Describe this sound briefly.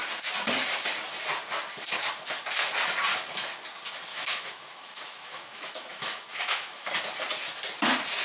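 A cardboard shipping box being opened by hand: irregular tearing, scraping and crackling of cardboard, tape and paper packaging in bursts.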